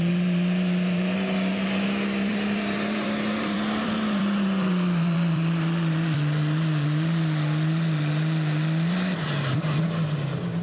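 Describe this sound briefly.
Diesel pickup truck engines held at high revs under full load while pulling a weight-transfer sled.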